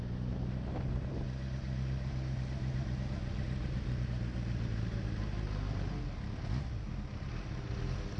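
Kawasaki Ninja H2's supercharged inline-four running at a steady, light-throttle cruise, heard from the rider's seat with wind noise on the microphone. The engine note rises briefly about two-thirds of the way in.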